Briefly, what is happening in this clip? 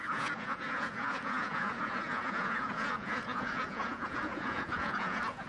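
A large flock of domestic ducks quacking continuously, many calls overlapping into a steady chatter.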